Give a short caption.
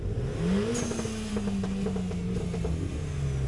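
Sports car engines revving and accelerating. The engine note climbs and falls several times.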